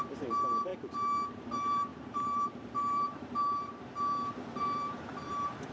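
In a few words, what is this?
reversing alarm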